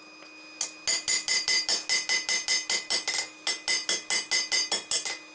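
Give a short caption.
Blacksmith's hammer striking hot steel on an anvil, each blow ringing.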